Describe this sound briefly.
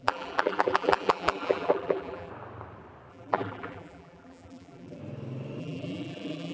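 Heavy weapons fire during night shelling.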